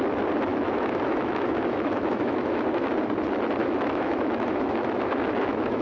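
Steady wind rush on the microphone of a moving vehicle, with road noise from the wet asphalt mixed in and no distinct engine note.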